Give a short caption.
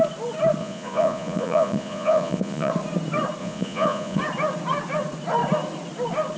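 Beagles baying on a rabbit's trail.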